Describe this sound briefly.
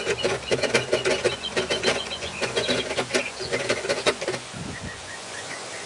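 Hand file rasping in quick repeated strokes across a metal airsoft AEG inner barrel held in a small vise, filing away the thin bridge over the hop-up window cutout.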